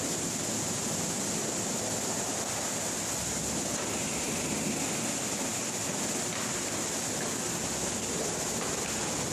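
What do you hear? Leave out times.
Automatic tunnel car wash running: a spinning vertical side brush and water spray make a loud, steady rushing hiss.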